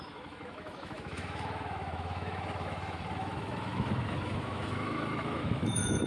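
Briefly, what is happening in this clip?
Motorcycle engine running while riding along.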